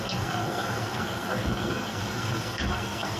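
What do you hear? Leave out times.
Puri deep-frying in hot oil in a kadai, a steady sizzle.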